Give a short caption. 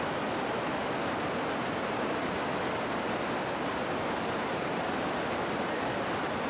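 The Rhine Falls, a large waterfall, giving a steady, loud, unbroken rush of churning water.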